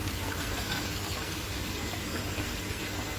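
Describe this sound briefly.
Water pouring steadily from an inlet pipe into a concrete koi pond, a continuous splashing flow.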